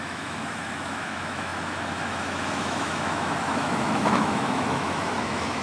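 Standing C58 steam locomotive letting off steam with a steady hiss that swells briefly about three and a half seconds in.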